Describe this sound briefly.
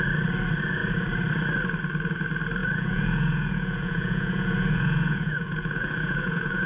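Motorcycle engine running at low road speed, heard from on the bike, its pitch rising and falling gently and repeatedly with small throttle changes.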